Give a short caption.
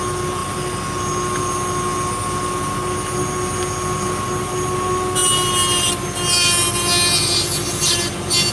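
Dremel rotary tool on a flex-shaft attachment grinding a plastic blaster part. Its whine dips and recovers in pitch as the bit bites into the plastic, in two bouts.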